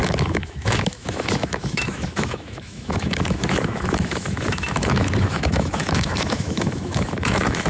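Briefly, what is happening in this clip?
Fabric of a bag rubbing and bumping against a phone's microphone as the bag is carried, with irregular knocks and scrapes. The sound is muffled and close.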